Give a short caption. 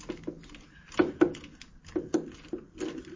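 Metal hand tools clinking and clicking in scattered taps and short runs as a new spark plug is fitted and tightened into a generator engine.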